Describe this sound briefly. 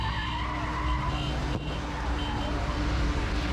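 A car doing a burnout, its engine revving in repeated rising and falling sweeps while the tyres skid and squeal. A crowd shouts and talks throughout.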